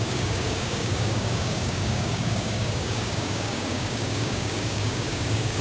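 Steady rush of falling water from a gorge waterfall, an even wash of noise with no breaks.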